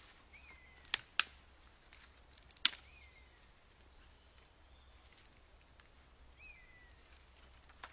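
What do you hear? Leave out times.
Sharp, irregular cracks and snaps of sticks at a small wood campfire, about a dozen.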